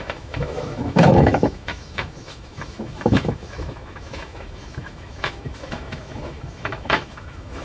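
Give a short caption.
A kitten playing around a plastic crate on a wooden floor: irregular light taps, knocks and scrapes.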